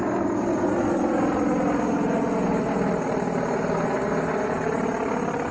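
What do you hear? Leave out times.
Aircraft engines during a slow, low pass with gear down and flaps extended. The steady engine hum takes on a whooshing tone that sweeps down and back up as the plane goes by.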